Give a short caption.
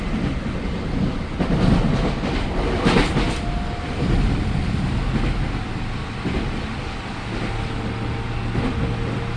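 Yokohama Minatomirai Railway Y500 series electric train accelerating.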